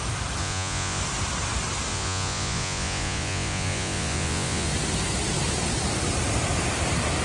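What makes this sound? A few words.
waterfall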